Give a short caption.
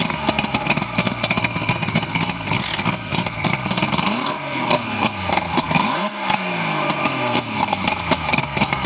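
2001 Mercury 90 HP carbureted two-stroke outboard running on a garden-hose water supply during a test run after a carburetor rebuild, revved up and back down several times.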